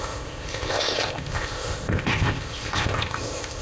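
Water and wind noise around a small open jon boat on a river, broken by a few short, sharp knocks or splashes, the loudest about halfway through.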